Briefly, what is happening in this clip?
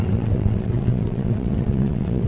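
Steady low road and engine rumble of a moving vehicle heard from inside the cabin.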